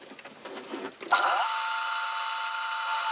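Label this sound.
lathe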